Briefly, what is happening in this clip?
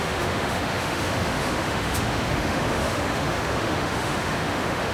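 Steady low rumble of outdoor background noise, like wind on the microphone, with a few faint ticks from hands working the bait and line.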